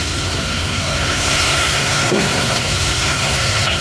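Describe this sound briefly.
Chopped vegetables sizzling in oil in a pot while a wooden spatula stirs and scrapes through them, with a couple of short knocks.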